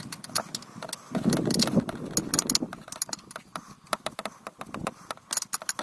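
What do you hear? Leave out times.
10 mm ratchet spanner clicking in quick runs as it backs out a loosened bolt on the alternator decoupler bracket.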